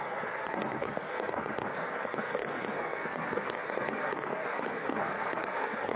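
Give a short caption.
Aerial fireworks shells bursting over a river in a rapid, continuous barrage: a dense stream of bangs and crackling with no pause.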